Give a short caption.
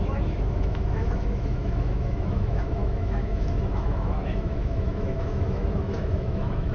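Singapore MRT train in motion, heard from inside the carriage: a steady low rumble of wheels on rail with a steady hum in several tones from the drive.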